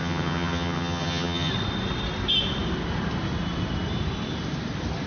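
Outdoor street ambience: a steady low traffic rumble with faint crowd voices, and a brief high thin tone about one and a half to two and a half seconds in.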